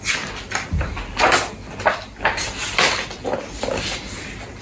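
A page of a paperback picture book being turned and the book handled: a series of soft paper rustles and light knocks, the sharpest about three seconds in.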